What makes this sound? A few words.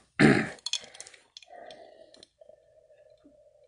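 cough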